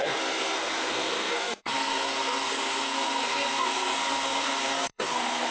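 A steady mechanical hum of running machinery, with a few steady tones in it. It cuts out completely for a moment twice, about two seconds in and again about five seconds in.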